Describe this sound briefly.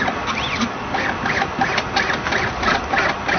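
CNC pen plotter's stepper motors driving the pen across the board as it traces outlines.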